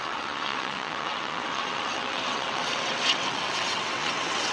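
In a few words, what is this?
turboprop aircraft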